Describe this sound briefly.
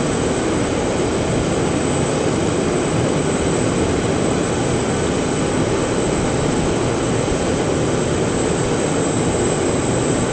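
A parked Boeing 737 airliner's auxiliary power unit running: a steady jet rush with a constant high-pitched whistle.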